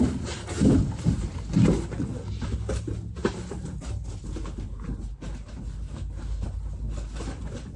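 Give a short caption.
Close handling noise: rustling and irregular knocks and clicks as store merchandise is picked up and handled next to the microphone.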